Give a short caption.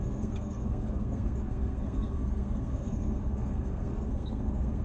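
Scania OmniCity single-deck bus heard from inside the saloon while driving.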